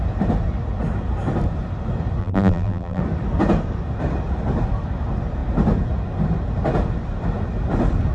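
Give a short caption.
Running noise of a BEC819 series DENCHA train: a steady low rumble.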